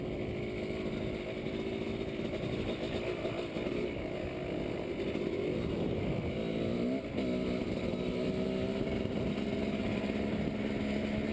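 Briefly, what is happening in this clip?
Dirt bike engine running under load on a rocky trail, its pitch dropping and climbing again several times as the throttle is backed off and reopened.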